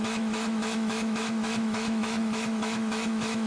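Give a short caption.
Car engine held flat out at a steady high rev, its pitch unchanging.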